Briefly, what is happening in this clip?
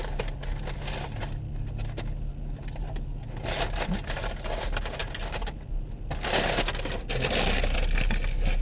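Brown paper takeout bag rustling and crinkling as it is handled and opened, in bouts with short pauses, over a low steady hum.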